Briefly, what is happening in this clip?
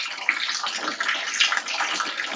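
Water falling fast into standing water, a steady, dense splashing made up of many small drops and splashes.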